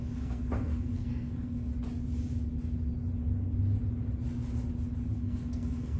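Room tone: a steady low hum over a low rumble, with a faint click about half a second in.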